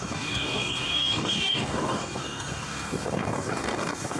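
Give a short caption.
Wind buffeting the microphone over the road noise of a motorbike riding at speed.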